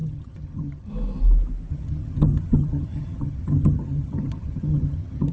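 Fishing rod and reel being worked aboard a plastic kayak while a big fish pulls against the bent rod: irregular knocks and clicks over a low, steady rumble.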